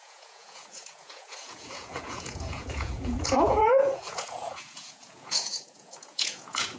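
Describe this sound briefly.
Close-miked chewing of a mouthful of grinder salad sandwich: wet chewing with many sharp mouth clicks and smacks, broken by a few short hummed 'mmm' sounds that rise and fall in pitch.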